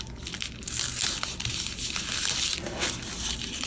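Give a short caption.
Kraft paper packing material being handled: honeycomb paper wrap crinkling and rustling.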